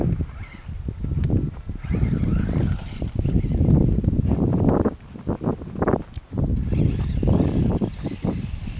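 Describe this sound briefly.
Onboard sound of a small electric RC buggy being driven over rough ground.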